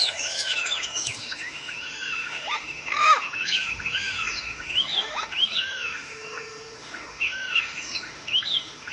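A chorus of small birds chirping: many short, arching notes overlap throughout, with a few higher whistles sliding down.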